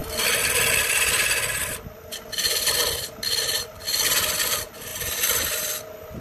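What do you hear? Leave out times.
A turning tool cutting into a spinning cylinder of stacked, glued wood discs on an electric wood lathe.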